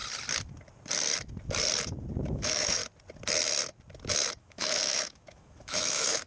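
Corded electric impact wrench run in about eight short bursts, each under a second, working a bolt on the truck's rear brake or wheel.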